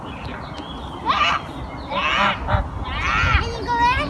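Domestic geese honking, three loud calls about a second apart.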